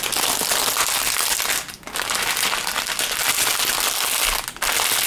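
Clear plastic sleeve of small zip-lock bags of diamond painting drills crinkling as it is handled and turned over, in a long stretch broken by short pauses about two seconds in and near the end.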